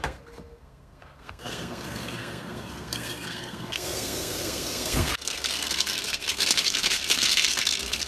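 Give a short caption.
Udon noodles and ice cubes being stirred and rubbed around in a stainless-steel mesh strainer.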